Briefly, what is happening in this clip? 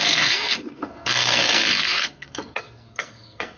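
Cordless drill driving screws into the wooden hull to fasten a steering-cable pulley block. It runs in short bursts.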